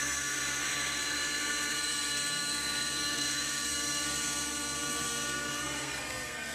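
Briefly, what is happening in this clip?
Radio-control model helicopter's motor and rotors running with a steady, high-pitched whine.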